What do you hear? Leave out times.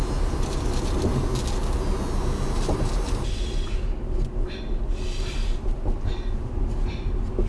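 Steady low road and tyre rumble inside the cabin of a moving Tesla Model X, which has no engine note to hear.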